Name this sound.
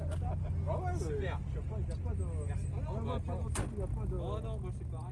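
car engine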